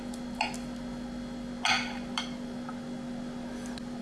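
Stainless steel knife and spoon clinking against a ceramic plate while cutting a boiled egg: four sharp clinks in the first two and a half seconds, the loudest about two seconds in. A faint steady hum runs underneath.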